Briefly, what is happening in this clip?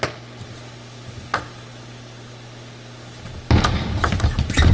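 Table tennis ball and paddles in play: a few separate clicks of the ball being bounced and served.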